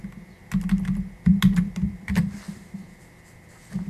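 Typing on a computer keyboard: a scatter of irregular keystrokes over the first two and a half seconds, a pause, then a couple more keystrokes near the end.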